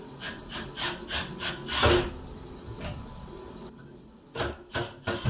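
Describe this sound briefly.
Hand scraping and rasping strokes, a tool worked back and forth against wood or pipe inside the wall cavity.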